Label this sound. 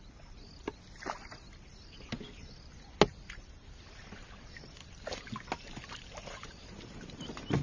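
water splash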